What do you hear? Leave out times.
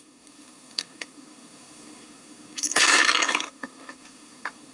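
A sharp metallic click.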